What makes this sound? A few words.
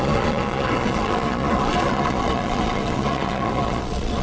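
spray foam can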